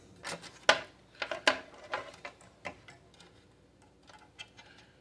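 Light clicks and taps of hardware being handled inside a desktop PC case during disassembly, about half a dozen in the first half, the sharpest about half a second in.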